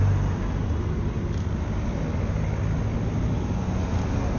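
Cycling team support cars driving past close by one after another, with a steady low engine hum and tyre noise on the road.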